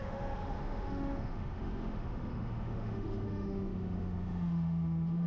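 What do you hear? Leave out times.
Spec3 race car engine heard from inside the stripped, caged cabin.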